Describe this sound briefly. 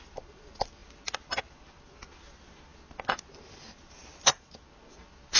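Scattered sharp clicks and taps of small tools and parts against a Tissot watch case and movement as the watch is taken apart.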